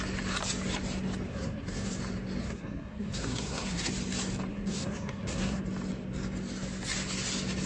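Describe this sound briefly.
Origami paper rustling and crinkling as it is folded and creased by hand, in many short crackly bursts, over a steady low hum.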